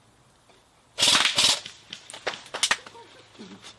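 Airsoft electric rifle (AEG) firing a short burst close to the microphone about a second in, followed by a few scattered clicks and knocks.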